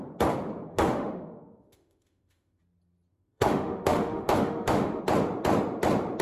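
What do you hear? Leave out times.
Glock 17 Gen 5 9 mm pistol firing in a reverberant indoor range.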